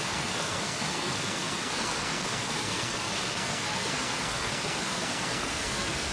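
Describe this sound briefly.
Steady, even hiss with no distinct events, like rushing water or heavy recording noise.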